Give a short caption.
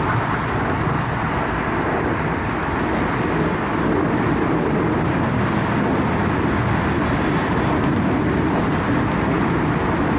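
Low, steady rumble of CT-114 Tutor jets flying a formation display, heard from afar over city background noise.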